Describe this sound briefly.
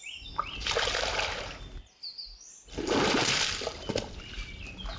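Small birds calling with short, high chirps and quick falling notes.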